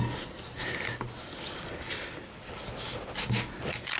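Thin-bladed knife scraping and prying under a thin planed pine veneer held to the bench with double-sided carpet tape: quiet rubbing with a few short clicks and crackles, the loudest just after the start and others near the end.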